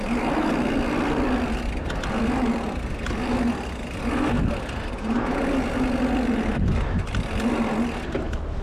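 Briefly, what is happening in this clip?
Mountain bike ridden over rough ground: steady rolling noise with a wavering hum, and sharp knocks and thumps from bumps several times.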